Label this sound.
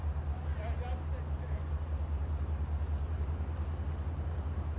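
fire engine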